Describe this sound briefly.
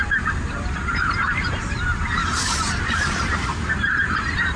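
A large flock of geese honking, many overlapping calls at once.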